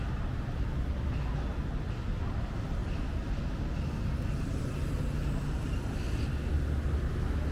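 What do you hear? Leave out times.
City road traffic: cars and vans passing through a junction, a steady low rumble of engines and tyres.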